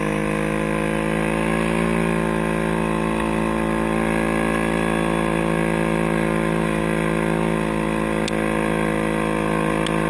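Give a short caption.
Track-equipped ATV engine running steadily under way.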